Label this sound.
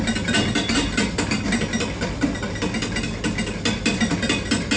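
whisk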